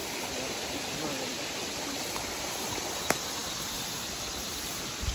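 Steady rushing of a rain-swollen river or creek flowing over rocks. A single sharp click about halfway through and a few low bumps near the end.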